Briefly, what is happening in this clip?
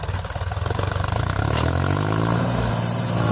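Mahindra 265 DI tractor's three-cylinder diesel engine labouring under heavy load as it hauls a loaded sand trolley through soft sand.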